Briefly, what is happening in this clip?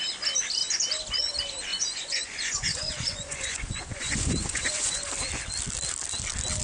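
Mallard duckling peeping rapidly, a long run of thin high peeps.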